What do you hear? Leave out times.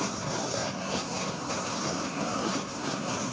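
Otto Bernz plumber's furnace, a pressurized liquid-fuel burner, running with a steady rushing jet of flame.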